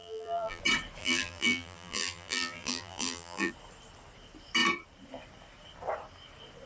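Sharp metallic taps from a metal utensil knocking on a kadai of hot oil where puris are frying, a quick run of about three a second, then one more a little over a second later.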